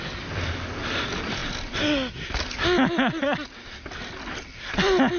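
Evil Wreckoning LB mountain bike rolling fast over a wooden plank boardwalk, with steady tyre, trail and wind noise. The rider's voice comes in short bursts, about two seconds in, around three seconds in, and again near the end.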